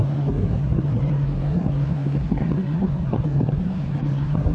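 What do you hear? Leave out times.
Steady low drone of a passenger ferry's engines, heard from the deck, with wind buffeting the microphone.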